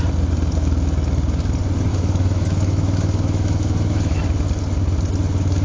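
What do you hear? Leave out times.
Several motorcycle engines running steadily at road speed, with road and wind noise and voices calling out now and then.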